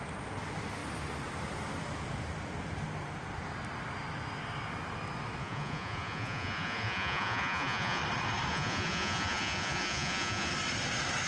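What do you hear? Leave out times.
An Embraer E145 regional jet passes low overhead on landing approach.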